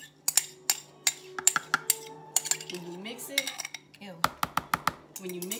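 Metal spoon clinking and scraping against a ceramic bowl as sauce is scooped out, a series of sharp clinks coming thicker about four and a half seconds in.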